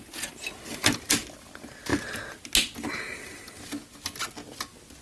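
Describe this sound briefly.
Irregular clicks and light knocks as the Amiga 600's circuit board is handled and seated into its plastic bottom case.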